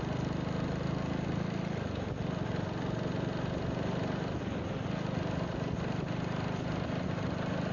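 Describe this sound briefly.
Motorcycle engine running steadily at highway cruising speed, with wind rushing over the microphone.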